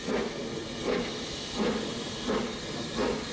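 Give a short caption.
BR Standard Class 4MT 4-6-0 steam locomotive no. 75078 pulling a train of coaches.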